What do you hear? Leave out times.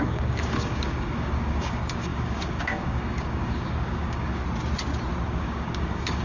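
A few scattered light metallic clicks and taps as a C-clamp screw is turned against a brake caliper to compress its piston, over a steady low background hum.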